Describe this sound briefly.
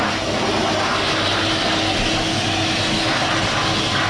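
Self-service dog wash blow dryer running steadily: a constant motor hum under the rush of air from the hose as it dries a wet dog's coat.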